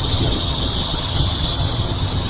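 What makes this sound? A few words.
cicada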